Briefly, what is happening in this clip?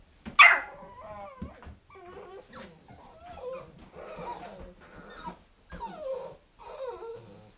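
Nine-week-old puppies whining and yipping, a string of short pitched cries one after another.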